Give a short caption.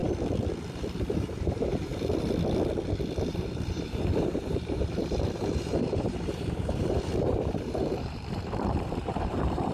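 Diesel engines of two farm tractors, a Kubota and a John Deere, running under load as they till a field, heard from a distance as a steady, rumbling drone. Wind buffets the microphone, so the drone rises and falls.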